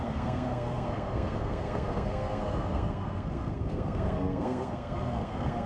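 2005 Yamaha YZ125's single-cylinder two-stroke engine running hard under throttle, its pitch rising and falling as the rider works the throttle, dropping about four seconds in and then climbing sharply.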